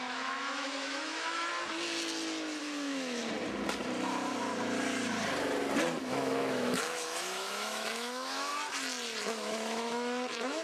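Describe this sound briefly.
Historic rally cars' engines revving hard through hairpin bends, several cars one after another. The pitch climbs and drops again and again with each gear change and lift-off.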